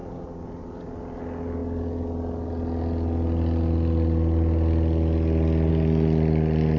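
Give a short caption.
An engine-driven vehicle droning past.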